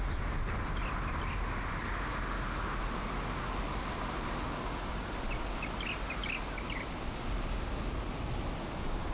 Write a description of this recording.
Traffic Sound, Birdsong, Sound of the waves, Very hot days